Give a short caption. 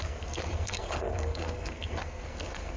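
Eating at a cast-iron pot-lid griddle: metal forks, spoons and a knife scraping and clicking against the iron and on the hamburger steaks, with chewing, over a steady low rumble.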